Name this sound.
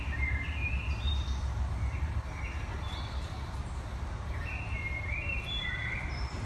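street traffic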